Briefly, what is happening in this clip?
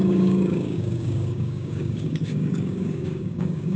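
A few light clicks and taps.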